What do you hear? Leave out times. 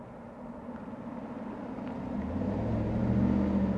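2009 Chevrolet Silverado's 6.2-litre V8 and tyres driving past.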